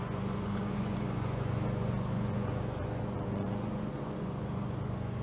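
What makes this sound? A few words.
lawn mower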